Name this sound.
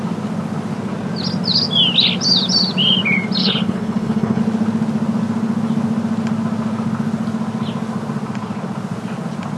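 songbird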